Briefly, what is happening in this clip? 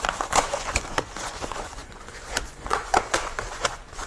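Inflated latex balloons squeaking and rubbing against each other under the hands, as a cluster of small balloons is worked onto a twist on top of an 18-inch balloon. The squeaks come short and scattered.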